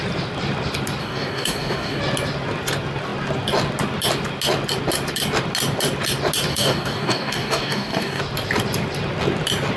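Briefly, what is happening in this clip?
Close-up eating sounds: metal chopsticks clicking and tapping against ceramic bowls, with chewing and mouth clicks in between.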